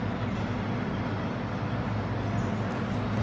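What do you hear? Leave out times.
Steady low background hum with a faint hiss, unchanging throughout.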